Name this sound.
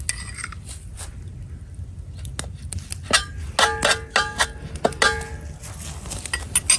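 liquid pouring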